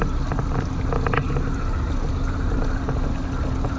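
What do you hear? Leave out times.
A small boat's outboard motor running.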